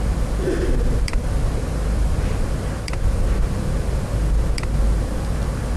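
Four sharp, isolated clicks, about one every 1.7 seconds, over a steady low hum and hiss of background noise.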